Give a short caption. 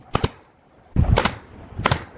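Pneumatic nail gun firing nails into the edge of a plywood cabinet.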